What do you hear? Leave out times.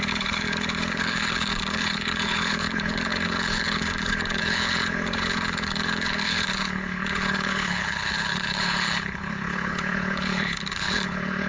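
Dirt bike engine running while riding.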